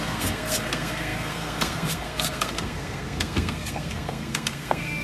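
Low steady background hum with scattered small clicks and knocks, the sort made by someone moving about on scaffolding while filming; a brief thin whistle sounds about four and a half seconds in.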